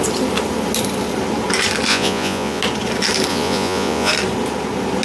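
Irregular light clicks and taps of small objects being handled, over a steady low background hum.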